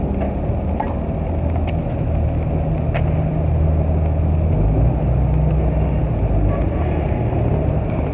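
A tennis racket strikes the ball on a serve with one sharp crack about a second in, followed by two faint ticks. A steady low hum runs underneath.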